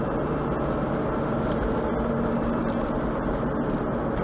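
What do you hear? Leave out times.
Steady tyre and engine noise of a car driving at highway speed, heard from inside the cabin.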